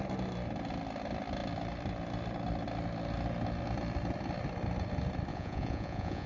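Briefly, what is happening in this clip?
30cc two-stroke engine of a 78-inch Pilot RC Edge 540 model aerobatic plane running steadily on the ground just after starting, warming up with the plane held in place.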